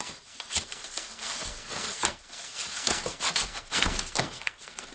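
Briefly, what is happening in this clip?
Cardboard shipping box being handled and unpacked: irregular rustling, rubbing and scraping of cardboard and paper packaging, with the box sliding on the wooden bench and occasional short knocks as flaps are pulled open.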